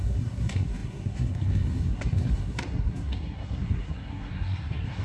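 Off-road truck engine running at low speed under a steady low rumble, with a few sharp clicks and knocks through it.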